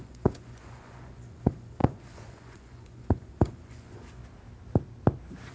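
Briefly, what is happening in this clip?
Finger percussion of a man's bare anterior chest.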